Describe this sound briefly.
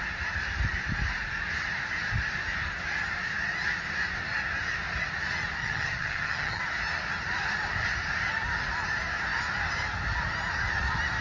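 A very large flock of snow geese calling all together: a steady massed chorus of honks with no break. Low rumbling bursts come and go underneath it.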